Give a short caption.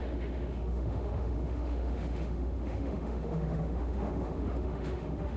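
Steady running noise of an S14 diesel multiple unit heard from inside a passenger carriage: a deep, continuous low drone under a dense rattling wash, with background voices.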